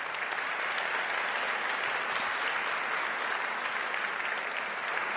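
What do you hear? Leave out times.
Audience applauding.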